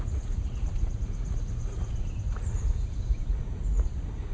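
Small birds chirping high-pitched, with a rapid trill in the first second and a half and scattered single chirps after, over a steady low rumble.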